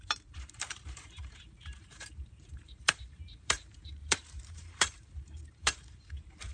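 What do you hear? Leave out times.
A short bladed digging tool chopping repeatedly into dry, hard soil to dig out a burrow.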